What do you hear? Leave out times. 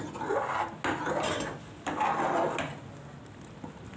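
Steel ladle stirring dal in a metal pan, scraping along the pan with scattered clinks against its rim.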